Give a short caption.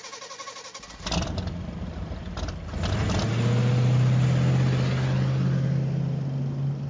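An engine-like rumble.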